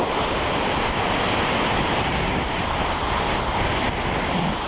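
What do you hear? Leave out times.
Wind rushing over a handheld action camera's microphone in tandem paraglider flight: a loud, steady, even rush of noise with no clear tones.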